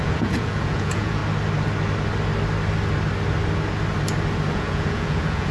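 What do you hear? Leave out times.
A steady low mechanical hum, like a motor or engine running.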